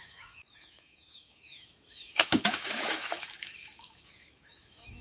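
A slingbow fishing shot into water: a sharp snap about halfway through, then a splash lasting about a second. Birds chirp faintly in the background.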